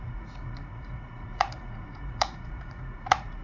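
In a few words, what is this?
computer mouse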